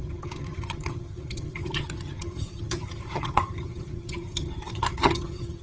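Sticky slime being pulled off a stand mixer's dough hook and scraped from a plastic tub into a stainless steel bowl: a run of small sticky clicks and pops, the two sharpest about three and five seconds in, over a steady faint hum.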